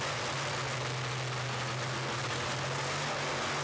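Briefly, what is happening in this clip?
Supercharged V8 drag-racing engines.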